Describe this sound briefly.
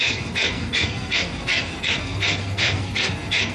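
Breath of fire.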